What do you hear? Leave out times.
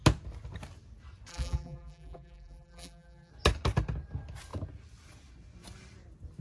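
Light knocks and taps at irregular intervals as eggplants are peeled with a knife and set into a plastic bowl.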